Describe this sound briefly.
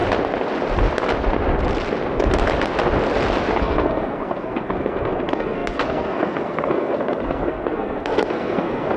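Consumer fireworks going off all over a city at once: a continuous din of crackling and booming, with frequent sharp firecracker bangs.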